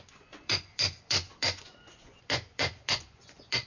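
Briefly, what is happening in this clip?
Chisel driven into a wooden block by hammer blows, chopping out a joint.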